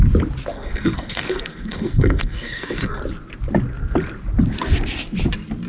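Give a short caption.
Small waves lapping and knocking against an aluminium fishing boat's hull, with scattered clicks and knocks from a rod and reel being handled.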